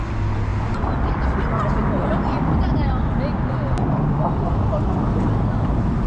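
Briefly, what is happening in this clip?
City street ambience.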